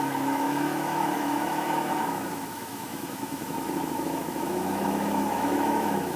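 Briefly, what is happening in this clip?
Motorcycle engine running in the river, its pitch rising and falling unevenly as it is pushed across, over the steady rush of the flowing water.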